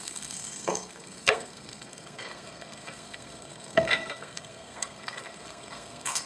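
Wooden spatula stirring cauliflower and potatoes in a nonstick frying pan over a gas flame, the freshly added water sizzling and simmering in the pan, with a few sharp knocks of the spatula against the pan.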